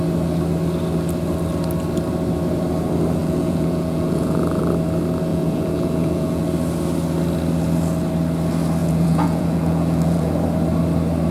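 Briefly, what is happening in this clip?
A cat purring steadily close up, over a continuous low engine-like drone.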